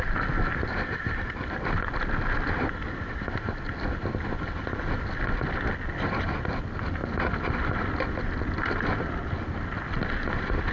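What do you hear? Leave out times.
Specialized Enduro mountain bike ridden down a rough, rocky dirt trail. The tyres, chain and frame keep up a steady rattle and rumble, with frequent irregular sharp knocks and clatters over rocks.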